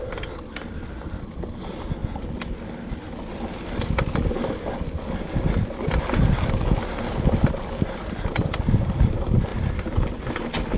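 Mountain bike rolling over a dirt singletrack trail: tyre noise on the dirt with frequent sharp knocks and rattles from the bike over bumps, and wind buffeting the action camera's microphone.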